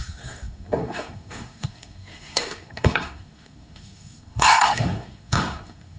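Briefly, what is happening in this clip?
Hands crinkling and tearing the thin plastic wrapping of clay piping bags, in separate bursts with short pauses between them.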